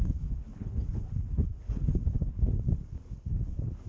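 Wind buffeting the microphone on an open boat deck: a loud, irregular low rumble broken by short knocks.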